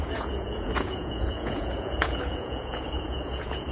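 Forest insects calling in a steady, high-pitched chorus, with a few faint footsteps on a stone path.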